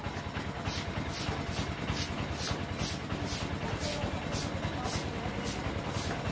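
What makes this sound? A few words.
fish knife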